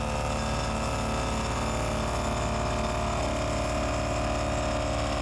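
Vibe Drive Pole-Cat hydraulic vibratory post driver buzzing steadily as it drives a wooden fence post into the ground, over the running engine of the machine that carries it. A little past halfway one tone in the hum steps slightly higher.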